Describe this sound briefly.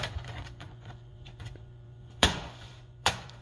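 Plastic snap clips along the seam of an HP 15 laptop's case clicking and cracking loose as a plastic spudger pries the top cover away from the base: a run of sharp clicks.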